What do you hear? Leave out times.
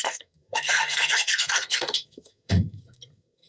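Scraping and rubbing of cardstock as the tip of a squeeze bottle of liquid glue is drawn around its edge, in several short bursts.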